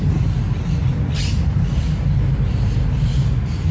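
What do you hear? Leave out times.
Outdoor city ambience: a steady low rumble of traffic, with several short, high-pitched bird calls scattered through it.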